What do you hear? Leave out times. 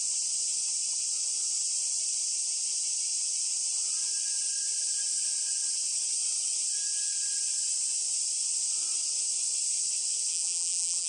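Summer cicada chorus: a loud, steady, high-pitched drone that never breaks.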